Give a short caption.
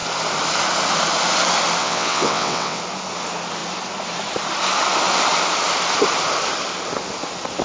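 Small waves washing in on a sandy shore.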